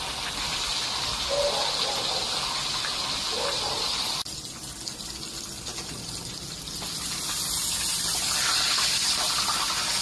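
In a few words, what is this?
frying fish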